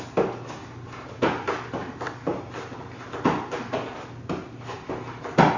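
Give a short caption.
Hands and forearms thudding onto a yoga mat over a wooden floor while moving up and down between forearm plank and high plank.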